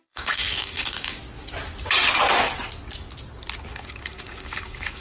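Crinkling, crunching and clicking of a small plastic food cup handled close up, starting abruptly a moment in, with a louder crunch about two seconds in.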